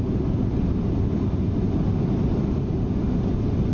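Steady low drone of airliner cabin noise in flight, with no breaks or separate events.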